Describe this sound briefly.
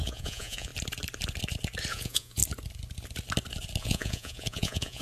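Fingers tapping and clinking on a glass bottle holding liquid, with a thin ringing tone that wavers in pitch.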